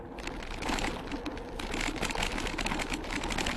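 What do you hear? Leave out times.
Mountain bike riding a dirt forest trail, heard from a handlebar-mounted camera.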